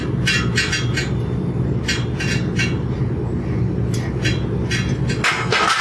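Small metal clicks and clinks from a bicycle bottom-bracket lock nut being turned off by hand, about three a second at first and then sparser. Near the end comes a short burst of metallic scraping and clinking as the nut and its toothed locking washer come off the axle.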